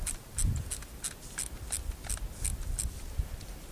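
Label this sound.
clicking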